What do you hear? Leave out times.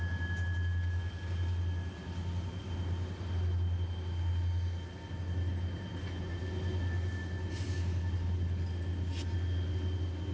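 A freight train of tank cars and boxcars rolling past: a steady low rumble of wheels on rail.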